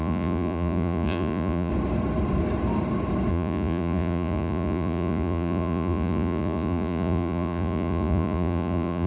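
Cabin noise inside a Boeing 737 taxiing: a steady low rumble from the jet engines at taxi power with a thin steady whine above it. A few faint clicks come through.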